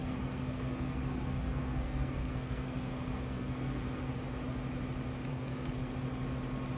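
Steady mechanical hum with a constant low tone under an even hiss, like a fan or air-conditioning unit running, with a few faint ticks.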